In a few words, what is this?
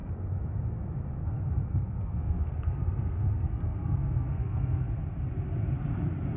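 airplane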